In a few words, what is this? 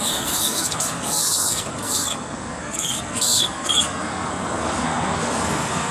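traffic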